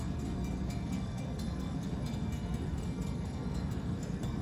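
Diesel locomotive engine rumbling low and steady as it backs up, with a grade-crossing bell striking rapidly and evenly above it.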